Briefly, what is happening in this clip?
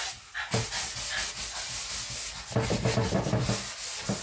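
Hand sanding with a 220-grit sanding block, rubbed in short, irregular strokes over a decoupaged wrapping-paper table top.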